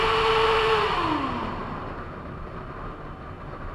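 Yamaha FZ6-S inline-four motorcycle engine revving hard: it climbs to a high pitch, holds it for about a second, then falls away. Steady wind and road noise follows.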